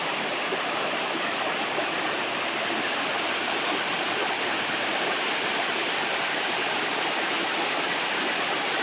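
A muddy river in flood rushing past, a steady, unbroken noise of fast-flowing water.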